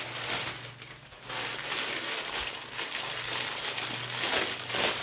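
Plastic packaging crinkling and rustling in uneven bursts as it is handled and opened.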